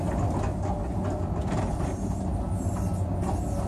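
Cat 385C L excavator's diesel engine and hydraulics running steadily under work, heard from inside the cab as a loud, even low hum.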